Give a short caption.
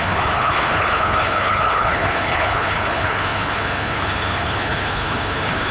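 Steady rumble of road vehicles waiting and running at a closed level crossing.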